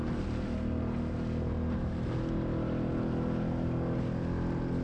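Small outboard motor running steadily at speed on a solo skiff, with the rush of water against the hull mixed in.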